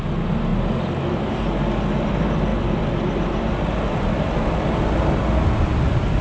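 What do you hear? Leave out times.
Road and wind noise from a moving car, with wind buffeting the microphone, growing steadily louder.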